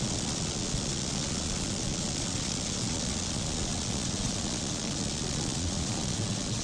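Heavy rain beating on a car's roof and windshield, heard from inside the cabin, over a steady low engine hum.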